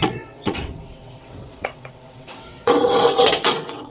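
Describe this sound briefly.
Raw trotters knocking against a large metal basin as they are handled.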